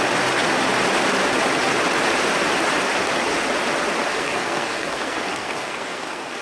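The closing fade-out of a rock track's outro: a hiss-like wash of noise, with the last low held notes dying away about half a second in, fading steadily toward silence.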